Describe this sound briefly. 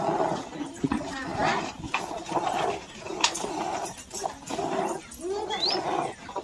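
Hand-milking a water buffalo into a plastic bucket.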